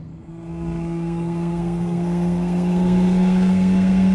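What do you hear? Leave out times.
Mercedes OM606 3.0-litre inline-six diesel with a hood-exit exhaust, heard from inside the cabin, pulling hard under boost: the engine note climbs with a rising high turbo whistle, falls away, pulls up again, settles to a steady cruise.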